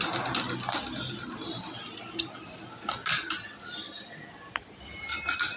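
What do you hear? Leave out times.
Light clicks and taps of plastic toy pieces being handled, scattered and irregular.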